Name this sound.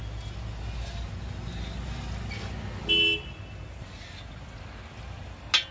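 traffic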